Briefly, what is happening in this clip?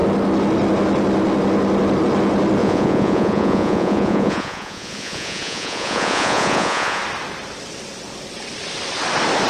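Steady drone of a boat engine running at constant revs, with wind and water hiss.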